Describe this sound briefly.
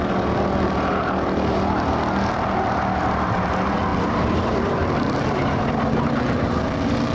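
A pack of Ford Crown Victoria stock cars racing on a dirt oval, their V8 engines running loudly, with pitch rising and falling as the cars accelerate through the turns and pass.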